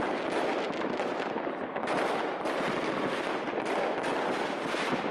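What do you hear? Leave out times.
Many fireworks and firecrackers going off at once, a dense, unbroken crackle of overlapping bangs and pops.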